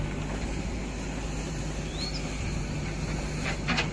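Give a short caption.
JCB backhoe loader's diesel engine running steadily under digging load while the bucket lifts and dumps soil, with a few sharp clanks of the bucket and stones.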